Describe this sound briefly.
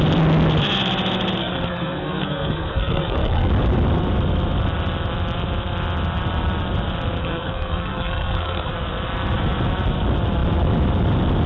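DJI Phantom quadcopter's electric motors and propellers buzzing close to the microphone.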